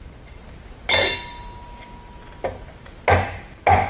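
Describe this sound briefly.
A hammer striking the cast-iron head of an old Canedy & Otto drill press: one metallic clank with a brief ring.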